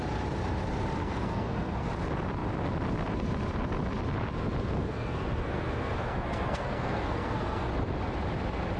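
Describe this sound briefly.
Honda 270 cc single-cylinder four-stroke engine of a Sodi SR4 rental kart running hard at racing speed, its note wavering a little through the corners. Heavy wind buffeting on the onboard microphone.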